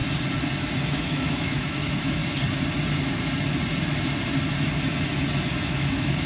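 Steady low hum with an even hiss over it: kitchen background noise beside a gas hob where a pot of beef curry is simmering.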